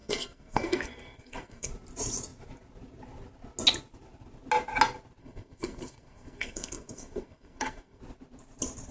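Raw chicken hearts handled by hand and dropped onto a stainless steel meat-grinder tray: irregular wet squelches and slaps, with sharper knocks about three and a half and four and a half seconds in.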